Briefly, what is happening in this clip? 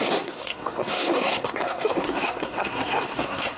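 Close-miked biting and wet chewing of a braised pork intestine coated in chili oil: a flurry of short, sticky smacks and clicks.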